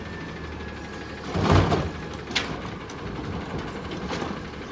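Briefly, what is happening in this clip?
Natural-gas Peterbilt 320 automated side-loader garbage truck running, its engine a steady low hum. A few whining pitch glides come from the truck, and about eight sharp bangs and hisses come as the arm grabs, lifts and dumps the carts.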